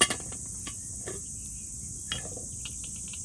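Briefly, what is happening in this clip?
Steady high chorus of insects with sharp wooden knocks from an axe driving a stake into the ground.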